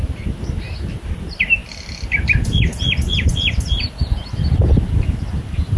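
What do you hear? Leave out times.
Common nightingale singing.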